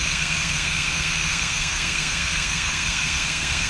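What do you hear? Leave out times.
Light aircraft's piston engine and propeller running steadily in cruise, heard from on board as an unchanging drone.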